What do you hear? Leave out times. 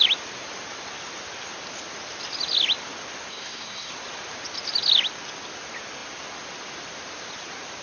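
Swamp ambience: a steady, high-pitched insect drone.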